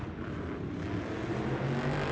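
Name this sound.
monster truck engine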